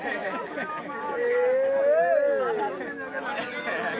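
Several people talking and calling out over one another, with one long drawn-out call, rising then falling in pitch, about one and a half seconds in.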